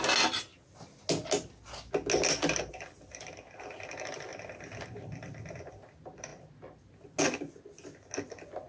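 Scattered metal clicks and knocks as a small steel ring is handled and set into the jaws of a metal lathe's chuck, which is then tightened with its chuck key. The loudest knock comes about a quarter second in, another about seven and a half seconds in, with a faint steady hum in between.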